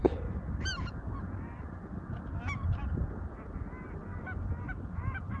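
A flock of geese, mostly Canada geese, calling as they fly low overhead, with scattered honks that come thicker near the end.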